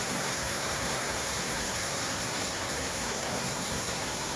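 Water discharging at full force from a dam's outlet gate into a concrete channel: a loud, steady rush of churning water.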